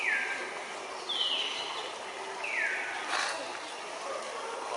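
Three short calls falling steeply in pitch, each about half a second long and spaced a second or so apart, over steady outdoor background noise.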